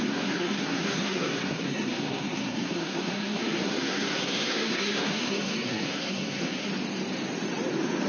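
Oil sizzling steadily in a wide flat pan as mini egg martabak fry, over the running noise of street traffic with motorbikes passing.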